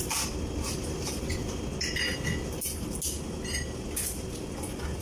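Crabs being eaten by hand at a table: scattered clicks and clinks of crab shells, plates and a steel pot, a few of them ringing briefly.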